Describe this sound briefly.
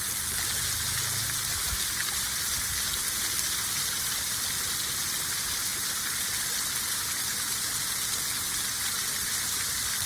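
Steady hiss of running water.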